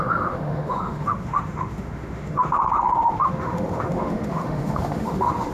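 Flock of young ostrich chicks calling: repeated short chirps, with a louder cluster of calls about halfway through.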